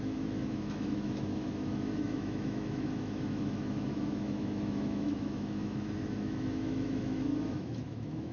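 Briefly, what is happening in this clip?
Polaris RZR 900 side-by-side's parallel-twin engine under way.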